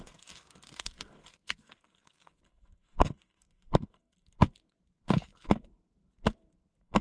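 Kindling being made from wood: a run of sharp wooden cracks, about seven in all, coming roughly one every two-thirds of a second from about three seconds in, after a second or so of rustling.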